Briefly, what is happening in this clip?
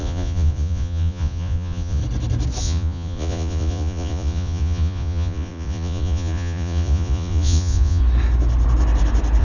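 Coloured pencil scratching and rubbing back and forth on paper, shading in an area, with a few brief clicks along the way.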